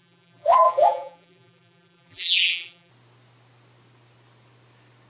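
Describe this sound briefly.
A pet parrot making short calls.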